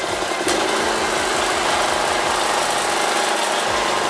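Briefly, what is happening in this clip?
WAKITA HPG2300is 2.3 kVA inverter generator's small four-stroke gasoline engine running steadily just after a pull-start, with the economy switch off so it runs at full speed.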